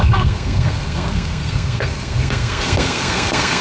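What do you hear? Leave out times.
A kitchen knife tapping down through a squid tube onto a wooden chopping board as it is scored: a handful of sharp, irregular knocks.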